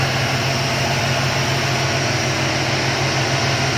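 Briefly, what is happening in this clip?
Motorboat engine running steadily with the boat under way: a constant low drone under a steady rush of water and wind.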